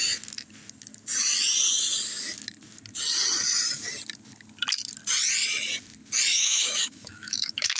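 Aerosol can of 2K epoxy primer spraying in short hissing bursts: about seven passes of roughly half a second to a second each, with brief pauses between them.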